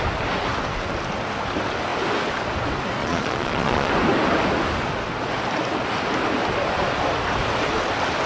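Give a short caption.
Sea water washing and lapping around a floating fishing platform, a steady wash with wind rumbling on the microphone.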